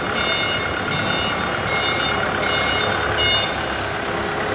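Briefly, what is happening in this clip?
ACE AF30D forklift running.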